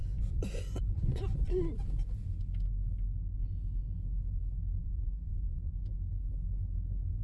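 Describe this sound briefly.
A car driving slowly on a rough village road, heard from inside: a steady low rumble of engine and tyres.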